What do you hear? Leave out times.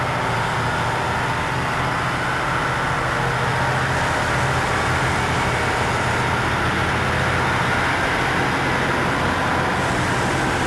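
Two-car diesel multiple unit running past and drawing away, its underfloor diesel engines droning with wheel-and-rail noise.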